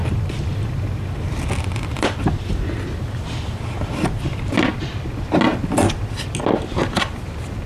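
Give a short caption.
Craft knife scoring a small laser-cut model door along a steel rule on a cutting mat.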